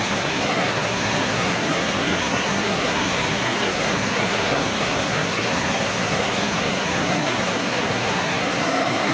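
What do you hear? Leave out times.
River in monsoon flood rushing through rapids and pouring over a weir: a steady, unbroken roar of fast-moving water.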